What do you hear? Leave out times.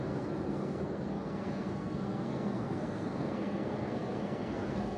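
Vehicle engines running at the ferry port.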